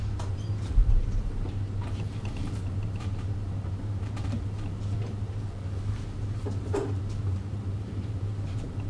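Countertop blender running steadily, grinding soaked cashews with their soaking water into a cashew cheese paste, with one heavy thump about half a second in.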